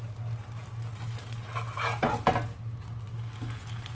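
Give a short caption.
Msemen flatbread frying in a little oil in a heavy pan: a faint sizzle over a steady low hum.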